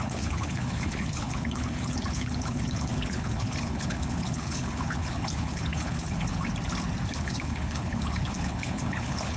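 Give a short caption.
Creek water rushing over rocks in a small rapid, heard close up: a steady splashing, bubbling wash with fine crackle.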